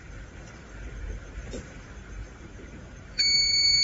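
King'sdun KS-9205A multimeter in continuity mode giving one steady high beep about a second long near the end, as its probes bridge the two contacts of a heat lamp globe: the filament is intact and the globe is good. A faint click comes about halfway through.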